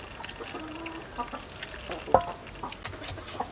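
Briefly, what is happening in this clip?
Wet squelching and sloshing as raw pork intestines are kneaded, squeezed and rinsed by hand in a metal basin.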